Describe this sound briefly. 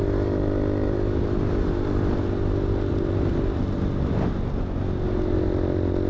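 Single-cylinder 160 cc motorcycle engine running while riding, its pitch rising and falling with the throttle. The pitch breaks briefly several times.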